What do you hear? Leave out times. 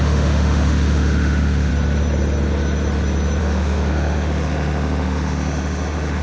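Cummins 210 hp marine diesel in a Shamrock 26 boat running at speed.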